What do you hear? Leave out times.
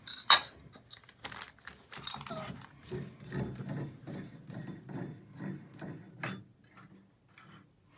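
Chrome trim parts of a three-handle tub and shower valve clinking and clicking as they are handled and fitted onto the valve stems.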